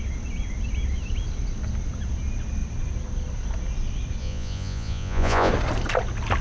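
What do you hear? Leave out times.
Outdoor lakeside ambience: a steady high insect drone over a low rumble, with birds chirping.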